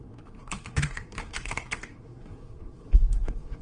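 Typing on a computer keyboard: a quick, uneven run of keystroke clicks, densest from about a half to one and a half seconds in, over a faint steady hum. A brief low bump comes near the end.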